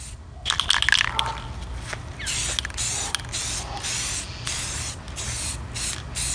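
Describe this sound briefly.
Aerosol spray paint can hissing in many short bursts as the pieces are sprayed.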